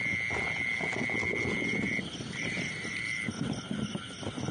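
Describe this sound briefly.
A nearby night insect sings a steady, high continuous trill.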